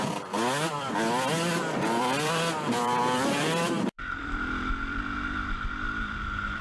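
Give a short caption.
A 125 cc two-stroke enduro dirt bike revving up and down repeatedly as it is ridden and shifted.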